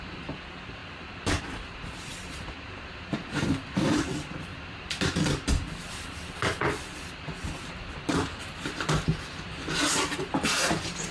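A cardboard box being handled and opened: irregular knocks, scrapes and rustles of cardboard flaps and packaging as the box is cut open and the boxed mini helmet inside is reached.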